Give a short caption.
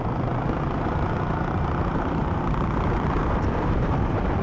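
Honda ADV150 scooter riding in city traffic: its single-cylinder engine running under a steady rush of wind and road noise on the microphone.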